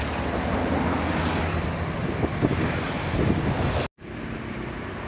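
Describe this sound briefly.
Large tour buses and other road traffic passing close by: engine and tyre noise that swells and fades as each vehicle goes past.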